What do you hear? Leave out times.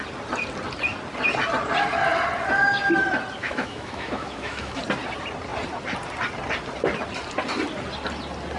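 Ducklings feeding from a dish, with a patter of quick clicks from their bills and short high peeps.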